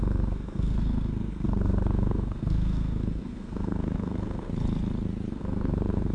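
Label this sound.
cat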